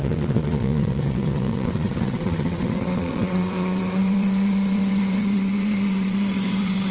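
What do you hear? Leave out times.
Turbocharged pulling-tractor engine at full throttle hauling the sled.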